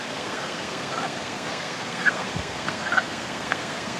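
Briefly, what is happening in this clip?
Ezo brown frogs (Rana pirica) calling in a breeding pond.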